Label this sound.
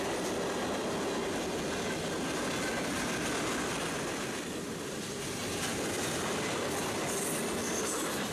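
freight train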